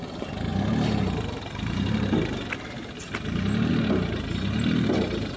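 Massey Ferguson 245 DI tractor's three-cylinder diesel engine running on cage wheels, its pitch and level swelling and sinking about once a second as the load comes and goes, with a few light clatters.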